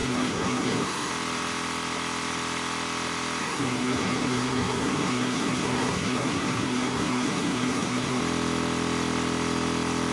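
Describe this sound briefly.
Steady machine hum made of several steady tones over a constant hiss.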